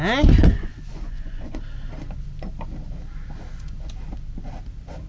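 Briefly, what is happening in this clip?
Ratchet wrench turning a nut down a threaded steel rod through a steel plate on a wooden beam.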